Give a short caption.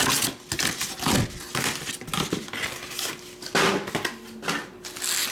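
Foil trading-card packs being crinkled and torn open by hand.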